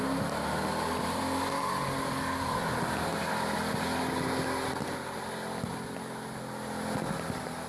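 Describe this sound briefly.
Car engine running, its low pitch drifting up and down, over a steady wash of noise with scattered crackles.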